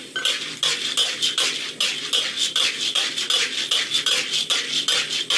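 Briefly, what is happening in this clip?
Metal spatula scraping and clacking against a steel wok as oil-coated, unpopped popcorn kernels are stirred and turned, the kernels rattling along the pan; many quick scrapes and clicks over a light sizzle.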